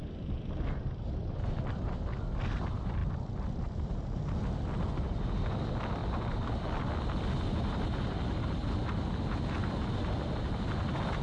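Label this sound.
wind noise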